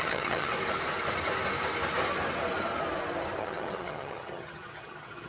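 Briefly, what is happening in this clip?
A 1K62 screw-cutting lathe running, its geared headstock giving a steady whine with the chuck spinning as a small part is turned.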